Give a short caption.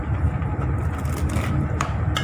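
Steady low rumble of a ship's engine running.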